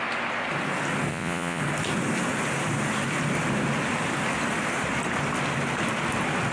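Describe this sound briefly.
Potato fries deep-frying in a small pot of hot oil, a steady sizzling and bubbling.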